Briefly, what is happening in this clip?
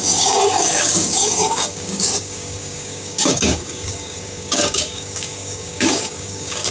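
A ladle scraping and rubbing against the bottom of a metal kadhai as thick carrot kheer is stirred continuously to keep it from sticking.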